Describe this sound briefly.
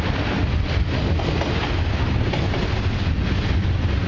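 Freight train of autoracks and boxcars rolling past: a steady noise of steel wheels on rail with a few sharp clacks over the rail joints.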